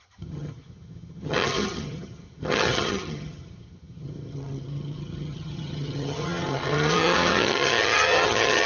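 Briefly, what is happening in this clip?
Aprilia RSV4 V4 engine through an Akrapovič Evolution Line full exhaust with carbon silencer: two sharp throttle blips.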